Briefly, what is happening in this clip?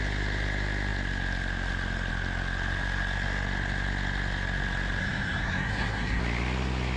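Paramotor engine and propeller running in flight, its pitch dipping and rising again a few times.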